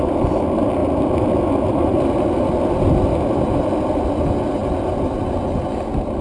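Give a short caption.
Wheels rolling over tarmac with a steady rush of wind on the microphone of a moving mounted camera.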